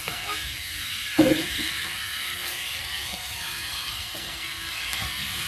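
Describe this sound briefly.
A steady, faint ratchet-like buzzing.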